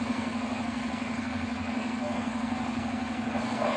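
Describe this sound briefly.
Pressure washer running steadily, its pump motor humming under the hiss of the water jet spraying onto a dismantled engine block and head during cleaning.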